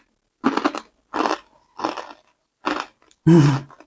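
A mouthful of thick crinkle-cut kettle potato chips being chewed, with a crisp crunch about every two-thirds of a second. The loudest crunch comes near the end.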